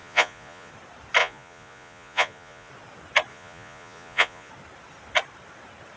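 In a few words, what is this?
clock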